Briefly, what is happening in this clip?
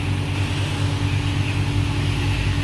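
Steady low hum with an even hiss: room background noise, unchanging throughout.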